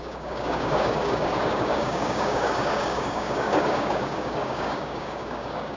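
ALCO diesel switcher locomotive hauling a train of lumber cars: a steady low engine drone under the rumble of wheels on the rails. It fades out near the end.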